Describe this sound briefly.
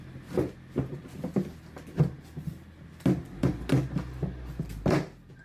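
Plastic grooming box being closed.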